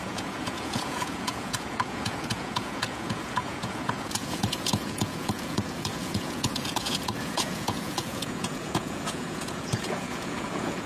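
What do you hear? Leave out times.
Oyster mushrooms sizzling steadily as they deep-fry in hot oil in a pan over a wood fire.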